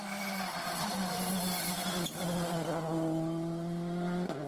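Citroën C3 Rally2 rally car's turbocharged four-cylinder engine at high revs as it approaches and passes, its pitch stepping at each gear change, with a brief crack at a shift about two seconds in.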